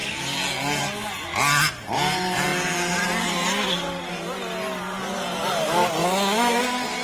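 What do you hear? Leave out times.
Several radio-controlled 4WD racing trucks run together, their motors rising and falling in pitch as they accelerate and brake around the dirt track. Occasional sharp knocks are heard among them.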